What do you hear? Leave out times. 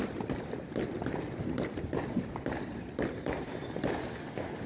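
Fireworks going off across the city: a dense, irregular patter of overlapping bangs and cracks, near and far, over a steady rumble.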